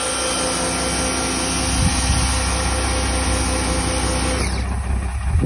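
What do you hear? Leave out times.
Pressure washer's engine running steadily.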